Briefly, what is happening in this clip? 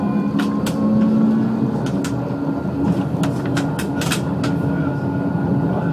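A tram running, heard from inside the car: a steady rumble and motor hum.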